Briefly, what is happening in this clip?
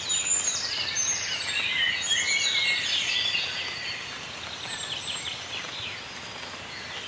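A chorus of birds chirping and singing, many quick high calls overlapping without a break.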